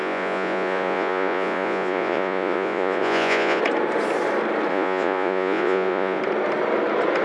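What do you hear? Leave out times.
Engine running steadily under a constant rumbling noise, with faint tones that drift slowly in pitch.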